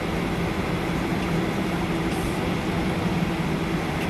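Steady rumble of an airliner's engines and cabin as it taxis after landing, with a low drone underneath.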